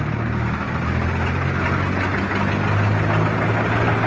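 Tractor engine idling: a steady low hum that swells a little in the middle.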